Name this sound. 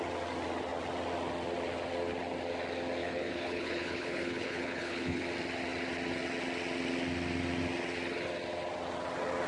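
boat engine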